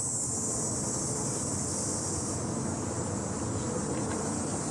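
Cicadas singing: a steady, high-pitched buzz that drops in level about halfway through.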